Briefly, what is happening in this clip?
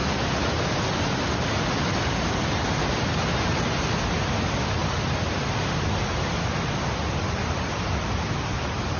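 Snowmelt river rushing over a waterfall and white-water rapids: a steady, loud rush of water.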